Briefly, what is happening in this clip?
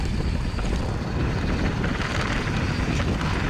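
Mountain bike ridden fast downhill on a dirt and gravel trail: a loud, steady rush of wind buffeting the camera's microphone over tyres rolling on loose dirt, with constant small rattles and knocks from the bike over bumps.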